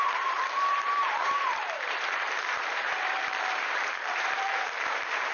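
Concert audience applauding steadily, with a long whistled cheer held near one pitch for about two seconds and then sliding down, and a few fainter whistles after it.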